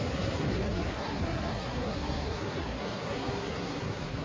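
Ocean surf washing onto a sandy beach, a steady rushing noise with some wind, fading down near the end.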